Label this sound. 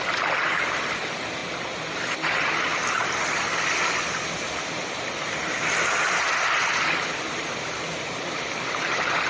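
ocean waves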